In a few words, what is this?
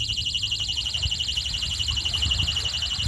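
bite alarm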